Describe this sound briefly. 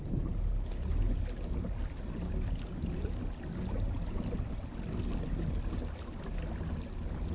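Kayak under way on a lake: water moving along the hull.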